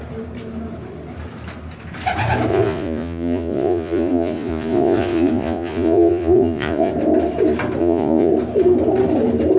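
Domestic pigeons cooing in a loft, many birds at once in overlapping low coos that swell up about one and a half seconds in and go on thickly to the end.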